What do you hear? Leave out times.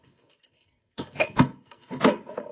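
A small handmade ceramic pot and its ill-fitting lid clinking and knocking together as they are handled and set down.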